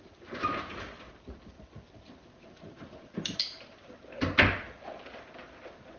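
A back door being opened, then shut about four seconds in with a sharp knock that is the loudest sound, after a couple of quick clicks just before it.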